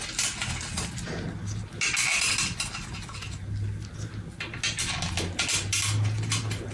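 Steel bolts clicking and rattling against metal as they are handled and started by hand in the side bolt holes of a Range Rover 4.4 V8 diesel engine block, in two short spells of clicks.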